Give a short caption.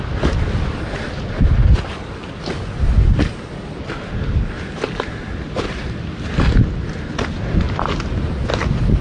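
A hiker's footsteps on a dirt trail covered in dry leaves and stones.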